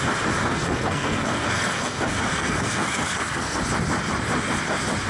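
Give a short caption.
Steam locomotive working hard on the steep climb from Grosmont to Goathland: a fast thrash of exhaust beats over a steady hiss of steam, heard from a carriage window close behind the engine.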